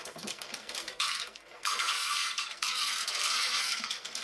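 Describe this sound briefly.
Dry fusilli pasta being poured from a plastic bag into an empty metal saucepan, the hard pieces rattling and clattering against the metal.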